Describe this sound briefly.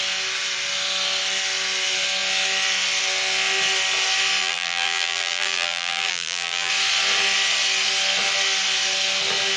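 Stick blender running on high while it is submerged in hot-process soap batter, emulsifying the lye solution and oils that have not yet fully blended.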